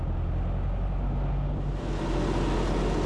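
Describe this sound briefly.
Farm tractor engine running steadily.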